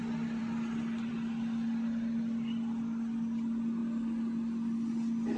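Kitchen paper towel converting machine running: a steady mechanical hum with one strong, unbroken drone.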